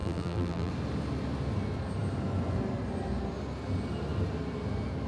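Steady, low engine rumble under a broad hiss, typical of airport ground equipment running around a parked airliner.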